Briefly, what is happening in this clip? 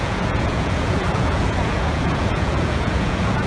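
Niagara's Horseshoe Falls: the steady, heavy rush of a huge volume of falling and churning water, deepest in the low end.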